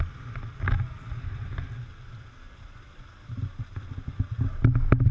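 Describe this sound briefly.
Steady trickle of running water in a garden pond, under a low rumble.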